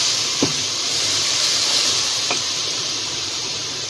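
Onions, ginger-garlic paste and spices sizzling in hot oil in an aluminium pressure cooker while being stirred with a wooden spoon, which knocks against the pot twice. The sizzle slowly dies down.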